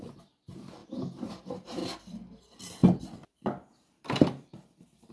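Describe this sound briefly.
Wooden rolling pin working laminated croissant dough on a wooden tabletop: uneven rolling rumbles and scrapes, broken by several sharp knocks of wood on wood.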